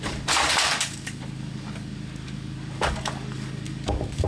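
Pieces of a rotted fiberboard window sill being pried and pulled out by hand. A scraping crunch of crumbling board comes about half a second in, followed later by several knocks and clunks near the end.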